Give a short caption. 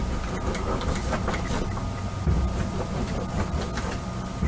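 Soft handling noise as a plastic smoothing tool rolls a soap rope back and forth on plastic wrap: light rubbing and crinkling with scattered small taps and a few dull thumps, over a faint steady hum.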